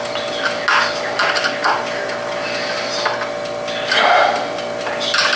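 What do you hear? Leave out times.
Irregular light clicks and scrapes from a small hand tool working along the edge of a foam-and-balsa tail-fin piece.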